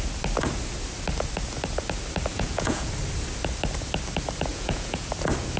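Stylus nib tapping and clicking on a tablet screen during handwriting: faint, sharp ticks at an irregular few per second.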